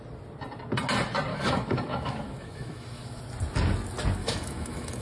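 Knocks and clatters of things being handled in a kitchen: a run of small knocks, then one loud knock about three and a half seconds in.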